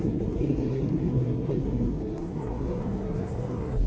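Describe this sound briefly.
Jet airliner cabin noise heard from a window seat.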